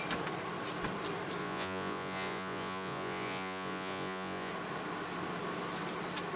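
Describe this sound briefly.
A cricket chirping steadily: a fast, even run of high pulses without a break, with a few faint knocks here and there.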